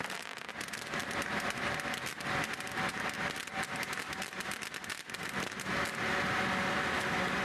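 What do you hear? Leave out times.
Pyrotechnic effects on a car: dense crackling of bursting sparks over a steady hiss.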